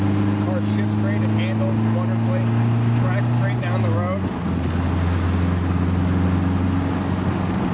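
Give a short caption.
1960 MGA 1600's four-cylinder engine accelerating the open roadster up through the gears of its four-speed manual.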